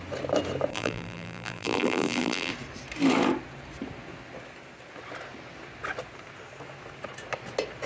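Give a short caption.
Hands handling and fitting parts on a Vespa scooter engine.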